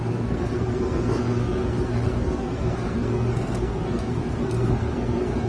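Steady low mechanical hum of a parking garage's background, with a few faint light clicks from handling the light tube and wiring.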